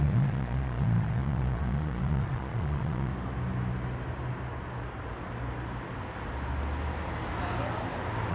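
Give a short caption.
Night-time city street ambience with a steady wash of traffic noise.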